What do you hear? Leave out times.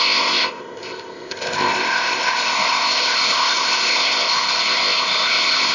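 Carbide cutter on a captured boring bar hollowing out the inside of a wood blank spinning on a lathe.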